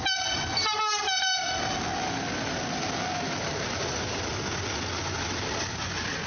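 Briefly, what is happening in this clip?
Freight trains passing close by at speed, the wagons rumbling and clattering over the rails throughout.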